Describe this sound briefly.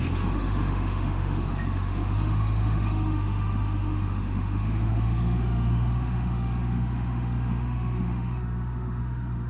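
Kubota M6040SU tractor's four-cylinder diesel engine running steadily under load while pulling a disc plow through wet mud.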